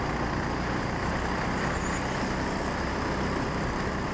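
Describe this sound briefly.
Go-kart's small petrol engine running close to the microphone, its pitch rising and falling as the kart speeds up and slows through the corners.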